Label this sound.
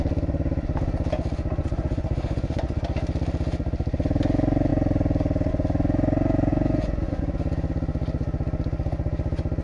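motorcycle engine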